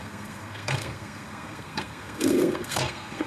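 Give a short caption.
Light handling knocks and clicks of plastic pots: a pink heart-shaped plastic pot is set down onto a round plastic tray.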